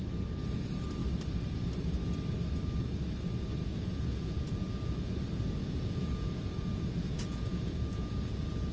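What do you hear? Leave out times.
Cabin noise of an Embraer 190 in flight, heard from a seat by the wing: a loud, steady, deep rumble of its turbofan engines and rushing air, with a faint thin steady whine above it.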